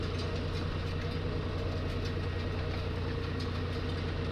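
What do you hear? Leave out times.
John Deere tractor's diesel engine running at steady working revs while it pulls a PTO-driven rotary straw rake, heard from inside the cab.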